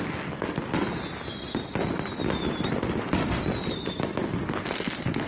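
Many fireworks going off at once: a dense run of bangs and crackling pops, with several high whistles falling in pitch, and a single loud boom near the end.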